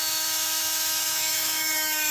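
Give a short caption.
Handheld rotary tool with a cut-off wheel whining steadily as it cuts through a plastic cup-holder console.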